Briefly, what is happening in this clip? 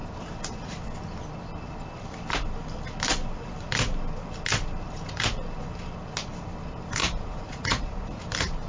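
Prizm and Optic basketball trading cards being handled and sorted by hand: scattered sharp clicks and taps.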